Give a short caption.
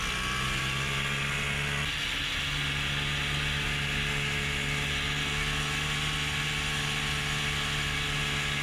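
Old snowmobile engine running at a steady cruising speed, the throttle eased off and opened again several times, with a steady hiss of the sled moving over the snow.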